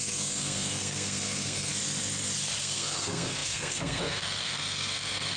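Buttered cheese naan sizzling steadily on a hot tawa, with a few soft knocks a little past halfway.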